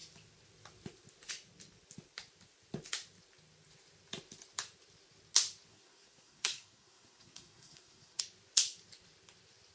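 Samsung Galaxy S4 bezel clips snapping into place one after another as fingers press along the phone's edges: about a dozen sharp clicks at uneven intervals, the loudest about half a second, five and a half and eight and a half seconds in.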